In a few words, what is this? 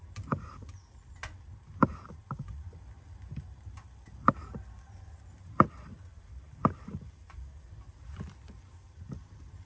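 knife chopping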